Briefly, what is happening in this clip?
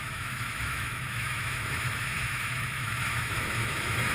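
Skis running fast over groomed corduroy snow, with wind rushing over the skier's camera microphone.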